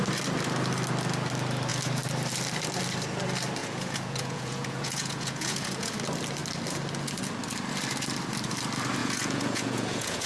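Paper crinkling in short, irregular crackles as a burger is wrapped by hand, over a steady low hum that fades about three-quarters of the way through.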